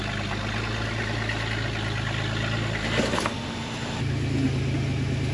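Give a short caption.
Rock buggy engine running at low crawling revs as it climbs over boulders.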